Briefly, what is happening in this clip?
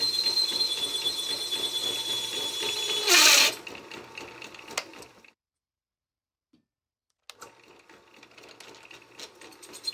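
Drill press cutting holes in a stainless steel square-tube runner with a 7/8-inch hole saw, in several stretches with louder, rougher spells. During the steadier cutting a high-pitched squeal rings out of the steel.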